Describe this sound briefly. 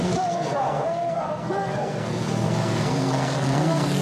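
A pack of stock-bodied autocross cars racing on a dirt track, several engines overlapping and revving up and down in pitch as the drivers accelerate and lift through the corners.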